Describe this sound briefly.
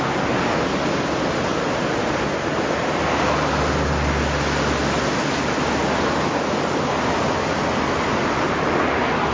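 Heavy typhoon swell breaking and washing toward shore: a loud, steady rush of surf.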